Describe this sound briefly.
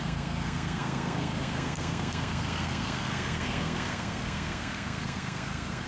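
A motor vehicle engine drones steadily at a low pitch.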